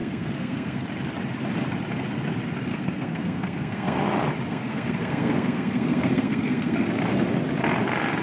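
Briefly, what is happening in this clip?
A procession of many motorcycles, touring bikes and cruisers, riding slowly past. Their engines run continuously, swelling louder as each group passes and easing between groups.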